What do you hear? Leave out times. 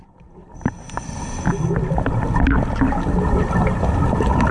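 Underwater sound through a GoPro Hero5 housing: a muffled rumble and gurgling of a scuba diver's exhaust bubbles.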